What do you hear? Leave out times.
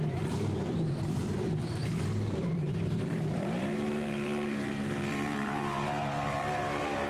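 Open-class off-road buggy engine revving hard on a hill climb.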